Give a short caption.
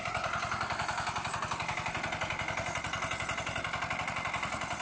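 Kuliglig hand tractor's single-cylinder engine running steadily with a rapid chugging while it tills wet, muddy soil.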